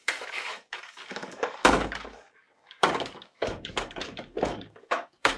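Left door of a GE French-door refrigerator being set onto its bottom hinge pin and swung shut: a run of knocks and rattles, with one heavy thunk about one and a half seconds in.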